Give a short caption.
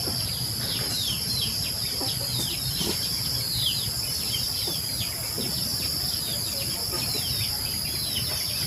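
Outdoor ambience.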